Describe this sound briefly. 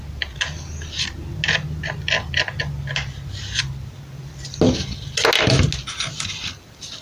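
Wooden pieces of a log bandsaw box being handled on a workbench.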